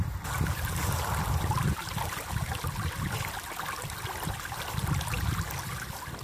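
Meltwater stream flowing in a channel across glacier ice, a steady rushing of water that comes in about half a second in, with wind rumbling on the microphone.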